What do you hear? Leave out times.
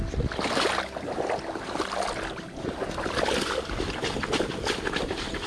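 Shallow muddy water splashing and sloshing as a hand net is worked through it, in a run of irregular splashes.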